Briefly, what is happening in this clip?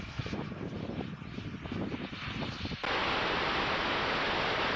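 A small unmanned aircraft flying overhead, its engine sound rising and falling as it passes.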